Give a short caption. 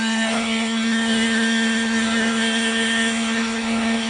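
Homemade CNC router carving a block of carving wax: its spindle motor runs with a steady whine while the cutting bit mills the wax, with a few faint ticks from the cutting. The sound swells slightly now and then as the cut moves.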